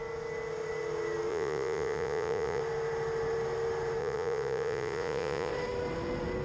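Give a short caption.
Brushless motors and propellers of an FPV racing quadcopter (BrotherHobby Returner R5 2306 2650kv motors) whining in flight, heard on the onboard camera with wind noise.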